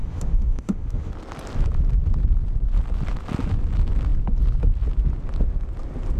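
Strong wind buffeting the microphone in a steady low rumble, with scattered sharp ticks of falling hail and rain.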